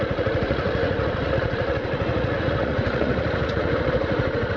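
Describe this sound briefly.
Yamaha Factor 150's single-cylinder four-stroke engine idling steadily.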